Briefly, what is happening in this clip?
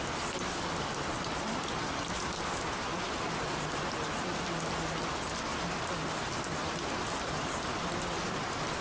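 Steady hiss and patter of falling water, with small drop-like ticks scattered through it.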